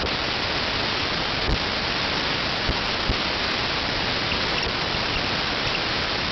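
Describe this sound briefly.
Tractor and PZ MH 80 one-row forage harvester working in standing maize: a loud, steady, even roar.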